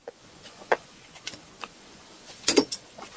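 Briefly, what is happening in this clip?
Leatherworking hand tools clicking and tapping against a work board.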